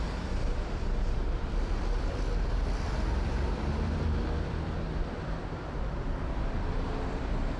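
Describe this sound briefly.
Road traffic on a busy city street: a steady rumble of passing cars and buses.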